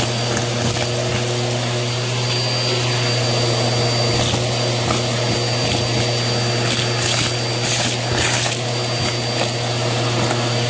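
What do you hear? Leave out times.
Bissell vacuum cleaner running steadily with its crevice tool sucking up gritty dirt, lint fluff and paper confetti from a cardboard box, with irregular crackling clicks as bits of debris are pulled up the nozzle over a constant motor hum and high whine.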